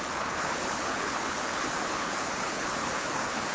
Alnwick, UK - Grand Cascade ...
Alnwick Gardens ... Grand Cascade ... lavalier mics clipped to baseball cap ...